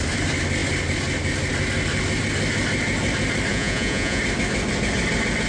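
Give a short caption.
1965 Chevrolet Corvette's V8 engine running steadily with a growl.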